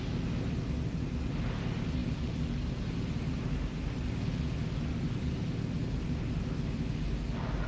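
Pressure washer running, its high-pressure water jet blasting the rear chain and sprocket of a Suzuki Hayabusa to strip off the grime: a loud, steady hiss of spray over the low, even hum of the washer's pump.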